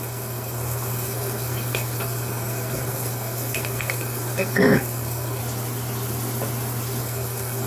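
Steady background hiss with a low hum under it, a few faint ticks about three and a half seconds in, and one brief vocal sound about four and a half seconds in.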